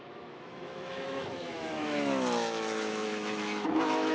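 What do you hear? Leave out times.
Porsche 991.2 GT3 R race cars' 4.0-litre naturally aspirated flat-six engines, on a straight-through unmuffled exhaust, accelerating hard through the gears. The note climbs and drops sharply at each upshift, swelling as a car comes by and fading as it pulls away.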